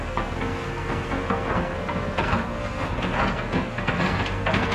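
Vehicle driving over a rough unpaved road: a steady engine drone with rattling, crunching knocks that grow thicker about halfway through.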